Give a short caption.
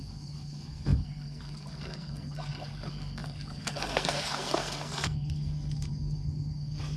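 Steady low hum of a boat's electric trolling motor.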